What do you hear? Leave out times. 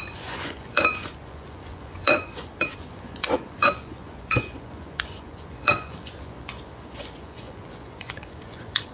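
Chopsticks tossing wild tree shoots in a sesame vinegar-miso dressing, clicking and tapping against the bowl at irregular intervals with soft squelchy mixing between the taps.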